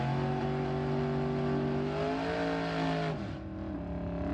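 1961 Ford Fairlane drag car's engine held at high revs for a burnout, rear tyres spinning and smoking. The revs climb a step about two seconds in, then the driver lets off about three and a half seconds in and the engine drops back to a lower, steady speed.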